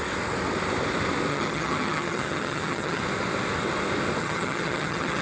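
Motorcycle running steadily at cruising speed on the highway, its engine drone mixed with a steady rush of road noise.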